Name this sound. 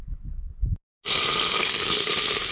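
frying food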